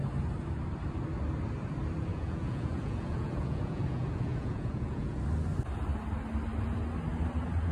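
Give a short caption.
Road traffic: passing vehicles and tyre hiss on a wet road.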